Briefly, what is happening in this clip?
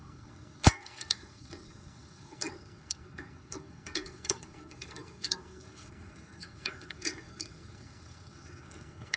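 Irregular sharp metallic clicks and clinks of a steel screwdriver and snap ring pliers prying a snap ring out of its groove on a lower ball joint.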